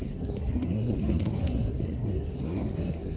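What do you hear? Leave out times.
Steady wind buffeting the microphone, mixed with choppy sea washing around a small open boat.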